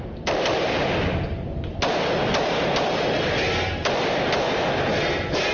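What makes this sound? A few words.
pistol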